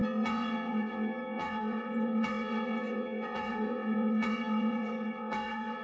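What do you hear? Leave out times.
Two hand-swung church bells ringing together from close by in the belfry.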